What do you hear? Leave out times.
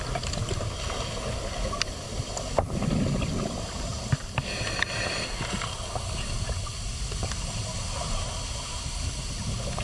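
Muffled, steady low rumble of a strong spring current rushing past, heard underwater through a GoPro's waterproof housing, with a couple of faint clicks.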